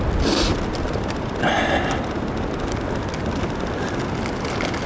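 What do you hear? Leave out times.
Steady hiss of a bicycle rolling along a wet road, with the rider's breathing: a few short, hard exhales.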